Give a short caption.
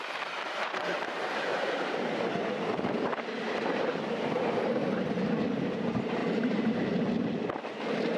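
Indian Railways express train approaching and passing at speed.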